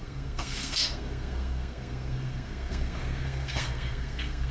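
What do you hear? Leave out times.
Bicycle hand pump inflating a newly fitted inner tube.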